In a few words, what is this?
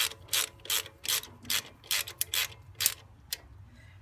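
ratchet wrench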